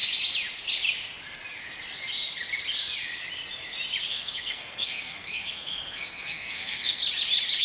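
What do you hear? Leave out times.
Several songbirds singing at once: a steady, overlapping stream of high chirps and short trills.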